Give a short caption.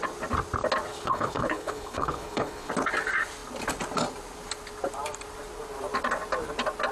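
Hand work on the brass fittings and corrugated flexible pipes of a floor-heating manifold: irregular clicks, taps and short scrapes of a tool and gloved hands on metal.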